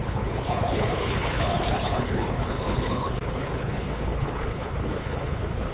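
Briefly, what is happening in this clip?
Street traffic with motor scooters passing close by, their engines swelling and fading several times over a steady low rumble.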